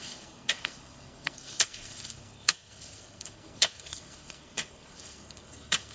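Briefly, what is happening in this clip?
Hand hoe (jembe) chopping into soil while weeding.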